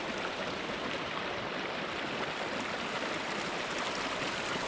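Small alpine stream running over rocks: a steady rush and trickle of water that cuts in suddenly just after the start and cuts off abruptly at the end.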